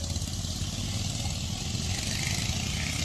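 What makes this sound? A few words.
motorcycle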